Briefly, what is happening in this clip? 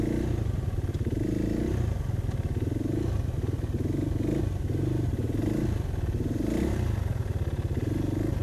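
Supermoto motorcycle engine held at steady revs under load during a circle wheelie.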